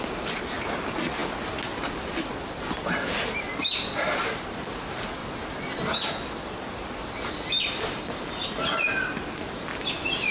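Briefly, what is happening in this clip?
Woodland birds singing and chirping, with quick gliding calls coming in bursts, mixed with scattered short scrapes and taps of a climber's shoes and hands on rock.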